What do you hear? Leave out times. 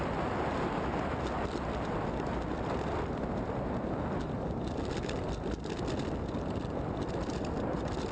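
Ride noise from a handlebar-mounted action camera on a mountain bike going fast down a rough dirt and gravel track: wind buffeting the microphone mixed with the steady rumble and rattle of the bike over loose stones.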